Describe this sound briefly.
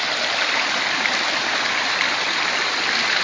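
Mountain stream rushing over rock slabs and down a small waterfall.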